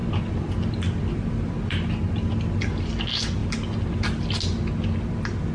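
Eating ripe green kiwifruit close to the microphone: wet bites and chewing, with short squishy clicks every second or so over a faint steady hum.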